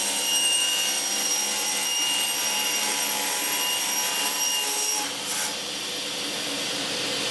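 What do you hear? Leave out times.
A 3-horsepower table saw with an 80-tooth non-ferrous Diablo carbide blade runs at full speed.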